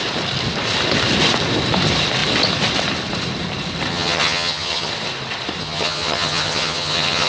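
Shopping cart rolling fast on a store floor, heard from inside its wire basket: a steady rattling rumble from the casters and basket, with scattered small knocks.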